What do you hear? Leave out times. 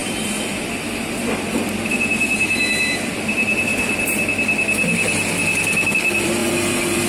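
Siemens ADVIA 1800 chemistry analyzer starting a run.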